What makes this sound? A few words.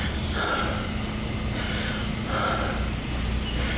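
breathing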